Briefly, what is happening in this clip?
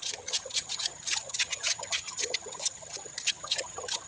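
Dry crackling clicks as the charred skin of grilled snakehead fish is picked and peeled off by hand, coming in dense clusters with short pauses between them. A steady high whine runs underneath.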